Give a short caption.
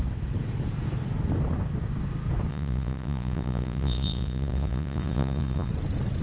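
Wind rushing over the microphone and the low rumble of motor scooters in street traffic, heard from the back of a moving scooter.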